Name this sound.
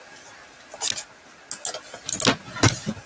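keyboard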